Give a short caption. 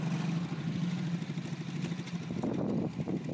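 Small off-road vehicle engine running steadily.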